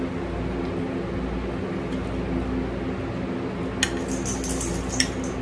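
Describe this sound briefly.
Steady low hum of room tone.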